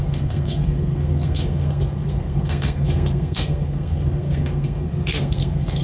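Boiled shrimp shell being peeled by hand, with scattered soft crackles and wet clicks, a few sharper ones. A low steady hum sits underneath.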